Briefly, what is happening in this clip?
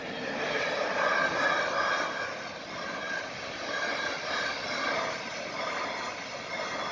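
Freight train of empty container flat wagons passing over a level crossing, wheels running on the rails with a recurring high ringing note.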